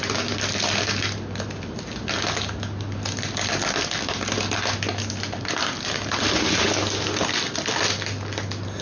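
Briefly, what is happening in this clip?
Crinkly plastic sweet wrapper being worked open by hand, rustling in irregular bursts.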